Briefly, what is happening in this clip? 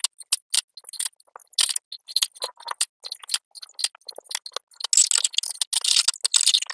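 Small plastic LEGO pieces rattling and clicking as they are picked through in a plastic tray and pressed together: a dense, irregular run of light clicks, busier in several stretches.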